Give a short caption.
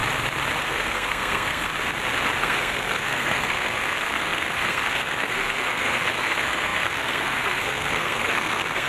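Steady rain falling: an even, unbroken hiss of rain on the surrounding foliage.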